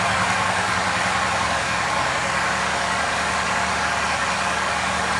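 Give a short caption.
A 2008 Kawasaki Vulcan 2000 Classic LT's big V-twin fires up and settles into a steady idle.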